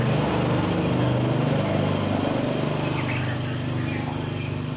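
An engine running steadily with a low hum that eases off slightly near the end. A few faint chirps from caged red-whiskered bulbuls come through above it.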